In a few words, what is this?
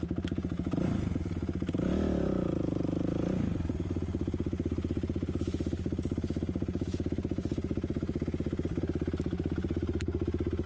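dirt bike engine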